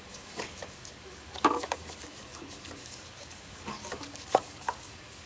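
Scattered light clicks and knocks of plastic coil-on-plug ignition coils being wiggled out of their spark plug holes and moved aside, with a cluster about one and a half seconds in and one sharp knock near the end, over a low steady hum.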